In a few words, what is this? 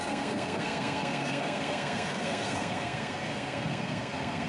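freight train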